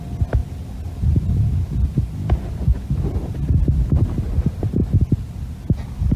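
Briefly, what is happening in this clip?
Handling noise and footsteps on a handheld phone's microphone as it is carried past the shelves.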